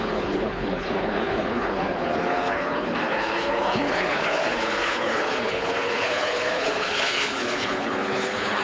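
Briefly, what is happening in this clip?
Racing motorcycles on the Bol d'Or endurance circuit at night, several engines at once, their notes rising and falling in pitch as the bikes accelerate, shift and brake through the corners and pass by.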